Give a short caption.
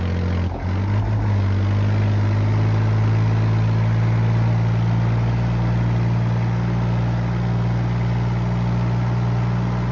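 Tractor diesel engine running at a steady low speed.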